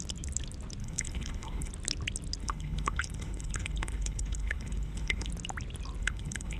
Mestni park, Slovenia - rain, drain, drops
3 August 2012, 20:05